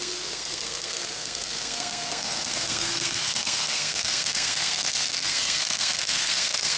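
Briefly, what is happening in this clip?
N-gauge model train (a KATO ED79 electric locomotive pulling ten passenger cars) running on curved canted track. The small metal wheels on the rails make a steady rattling hiss full of fine rapid clicks.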